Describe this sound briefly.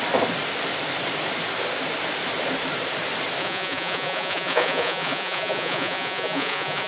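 JNR Class C62 steam locomotive exhaust beats, played from a vinyl record.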